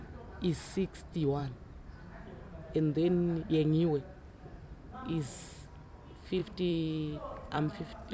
outside Thandanani's rehearsal room, Matshobana, Bulawayo, Zimbabwe - We are here...
An interview with Ellen Mlangeni, the leader of Thandanani followed under a tree outside their rehearsal room (voices from the other women inside the room are in the background). Ellen tells the story how the group formed and recounts the history of their recordings and successes (you’ll hear the drone of the nearby road into town; and, unfortunately, the midday breeze in my mic in the second track of the interview…)
You can find the entire list of recordings from that day archived here:
30 October 2013, 12:10